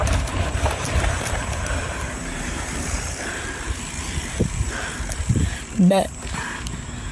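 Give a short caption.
1976 Cobra Pacific seven-speed mountain bike rolling along an asphalt road.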